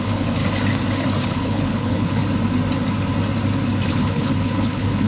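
Water being poured into a pan of chicken and tomato masala, over a steady low mechanical hum.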